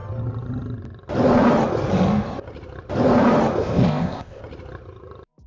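Lion roaring twice, each roar lasting a little over a second.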